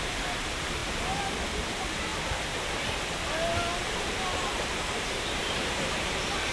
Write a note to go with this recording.
looking to the sea and beach....